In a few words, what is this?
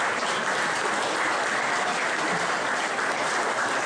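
applause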